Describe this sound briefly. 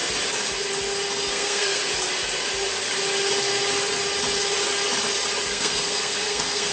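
Handheld electric mixer running steadily with its beaters whisking a liquid milkshake mixture in a glass bowl.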